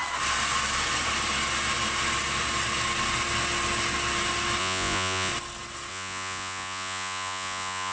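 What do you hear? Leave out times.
Sawmill saw running and cutting very hard keranji timber: a loud, steady whine and hiss.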